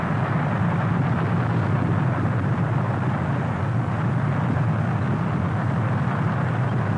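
Rocket engine firing at lift-off: a loud, steady, rushing rumble that holds at one level throughout.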